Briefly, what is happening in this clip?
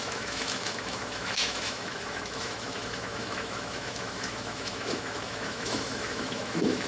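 Chicken coconut-milk curry boiling in a steel wok, a steady bubbling with scattered sharp pops and spits at irregular intervals.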